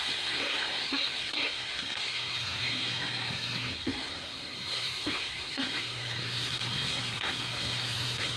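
Sliced bitter melon sizzling in hot oil in a metal wok while a metal spatula stirs and scrapes it, with sharp clinks of the spatula against the wok, the loudest about one and a half seconds in and near the end.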